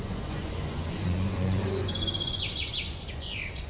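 A bird chirping in a quick run of short notes and falling sweeps about halfway through, over a steady low rumble.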